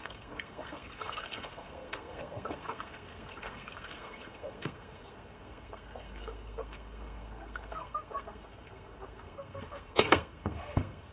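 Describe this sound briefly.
Raw chicken being washed by hand in a steel bowl of water.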